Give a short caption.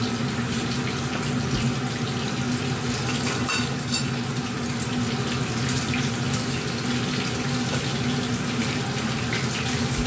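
Fish frying in a pan of hot oil, a steady bubbling sizzle over a constant low hum.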